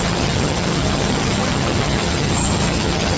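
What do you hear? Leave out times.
Steady outdoor ambient hiss.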